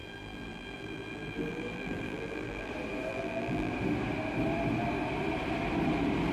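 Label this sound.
metro train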